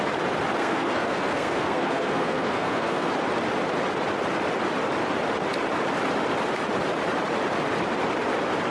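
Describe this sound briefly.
Shallow, rocky creek running over stones: a steady rush of flowing water.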